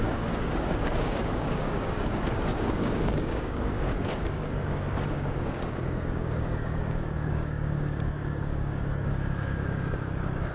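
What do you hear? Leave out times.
Motor vehicle engine running over a steady hiss of road and wind noise.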